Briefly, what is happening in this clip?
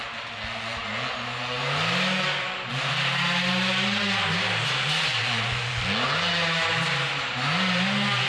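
Enduro motorcycle engines revving hard, the pitch climbing and dropping again and again with throttle and gear changes.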